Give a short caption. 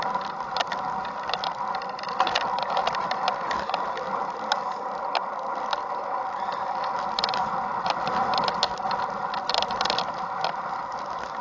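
Fatbike being ridden over a snowy forest trail.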